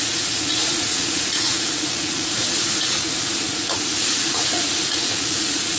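Diced potatoes and chilies frying in a wok with a steady sizzle, stirred with a metal spatula that scrapes and clinks against the pan about half a dozen times.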